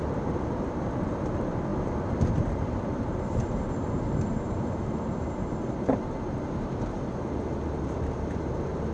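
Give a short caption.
Steady road and engine noise of a 2010 Toyota Camry LE with its 2.5-litre inline-four, driving along and heard from inside the cabin.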